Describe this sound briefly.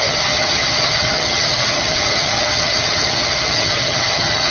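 Dyson canister vacuum cleaner running steadily: an even rushing whir of air with a thin high whine on top.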